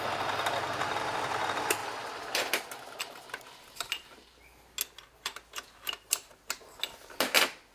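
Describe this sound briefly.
Old metal lathe running steadily while a 31/64-inch twist drill in the tailstock bores into the spinning workpiece.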